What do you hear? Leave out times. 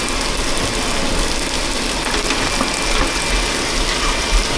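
Shrimp fried rice sizzling in a pan over a gas flame as sauce is poured in and stirred.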